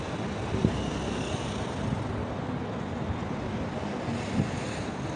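City street traffic noise: a steady wash of car engines and tyres, with a short low thump about a second in.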